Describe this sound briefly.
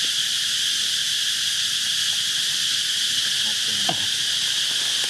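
Insects droning steadily in a constant high-pitched chorus.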